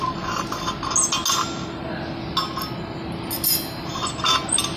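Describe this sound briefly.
Steel chain links and a steel bending tool clinking and knocking on a steel jig plate as the links are formed.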